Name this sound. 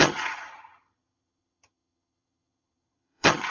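rifle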